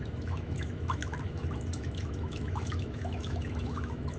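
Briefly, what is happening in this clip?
Steady low hum with scattered small clicks and drips: water in a pedicure spa basin, and stainless steel cuticle nippers snipping around the toenails.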